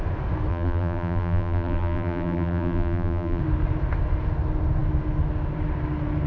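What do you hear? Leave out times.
Bicycle ride heard from a camera on the bike: wind buffeting the microphone and tyres rolling on pavement, with a steady hum of several held tones underneath.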